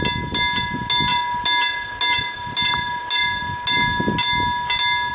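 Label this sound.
crossing bell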